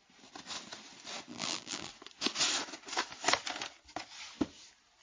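Cardboard shipping box being torn open along its perforated tear strip and the lid pulled up, with irregular tearing and crinkling of cardboard and paper for about four seconds and a single sharp knock near the end.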